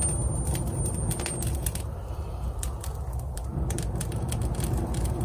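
Wood campfire crackling, with many sharp irregular pops and snaps over a low rumble. A thin high whistle lasts about a second and a half near the start.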